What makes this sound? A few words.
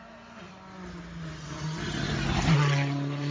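rally car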